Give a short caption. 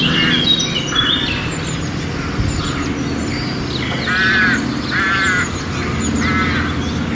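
Large birds giving short series of harsh, repeated calls, with small songbirds chirping between them, over a low steady rumble.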